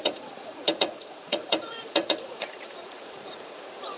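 Steel tool clinking and tapping against the front wheel hub's bearing nut on a Toyota Hilux: about ten sharp metallic clicks with a short ring, coming singly and in quick pairs, then stopping a little over halfway through.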